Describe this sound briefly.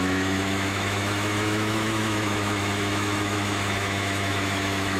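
Simson Star moped's 50 cc two-stroke single-cylinder engine held at high revs during a burnout, with the rear tyre spinning.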